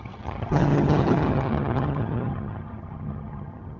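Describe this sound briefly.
Thunder.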